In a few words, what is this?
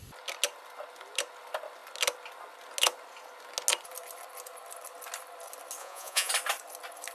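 cylinder head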